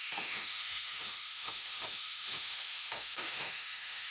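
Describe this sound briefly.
Potatoes, tomatoes and spices frying in oil in a kadhai, sizzling steadily, while a perforated steel spatula stirs and scrapes against the pan in many quick strokes.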